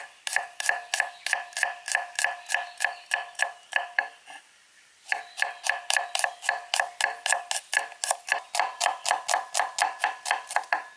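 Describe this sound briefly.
Chef's knife rapidly slicing garlic cloves on a wooden chopping board.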